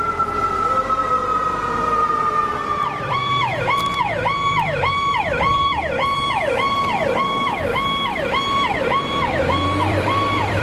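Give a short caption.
Fire truck sirens.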